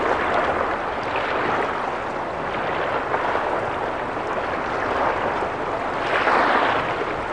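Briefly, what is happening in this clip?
Sea waves washing ashore.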